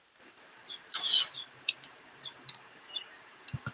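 Typing on a computer keyboard: a few faint, irregular key clicks, the loudest a little over a second in.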